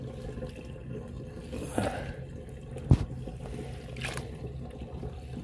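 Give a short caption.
Water sloshing and splashing in a shallow fish tub as a hand works a green plastic spawning mop through it, with a few short, sharp splashes.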